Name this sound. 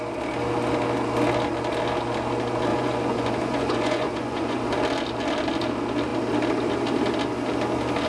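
drill press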